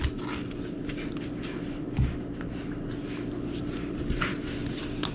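Trading cards handled quietly: a few faint soft clicks and slides as cards are moved through a pile, with one soft thump about two seconds in, over a steady low hum.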